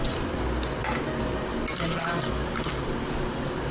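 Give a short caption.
Stainless steel plates and tumblers clinking now and then as people eat biryani off them by hand.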